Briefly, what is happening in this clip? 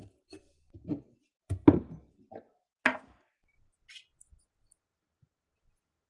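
Wet, sticky handling sounds of sauce-coated braised oxtail.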